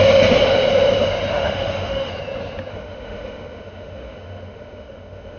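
Freight train wagons rolling past on steel rails, a steady whine over the rumble of the wheels. The sound fades away over about three seconds as the end of the train passes and draws off down the line.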